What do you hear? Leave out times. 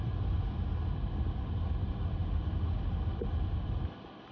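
Low, steady rumble of street traffic and wind on the microphone.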